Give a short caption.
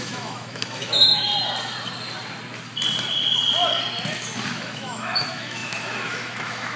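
Indoor volleyball play.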